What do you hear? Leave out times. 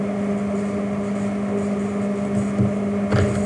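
Room tone: a steady low electrical hum.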